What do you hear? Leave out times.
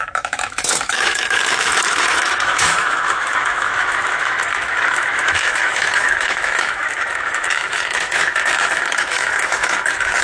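Many marbles rolling and clattering through a plastic marble run, circling inside the wide plastic funnel bowls with a dense stream of clicks over a steady rolling whir.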